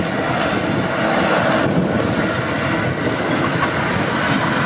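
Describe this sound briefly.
Deutz-Fahr 6155 tractor running under load while pulling a working power harrow.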